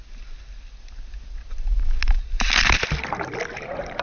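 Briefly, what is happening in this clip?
A waterproof action camera plunging into the sea.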